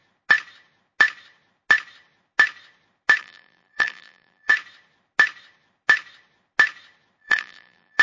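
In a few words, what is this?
metal bat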